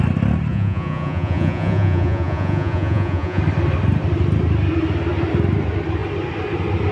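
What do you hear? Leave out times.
A Mercedes-Benz OH 1626 bus's diesel engine running steadily under load as the bus crawls around a steep hairpin bend.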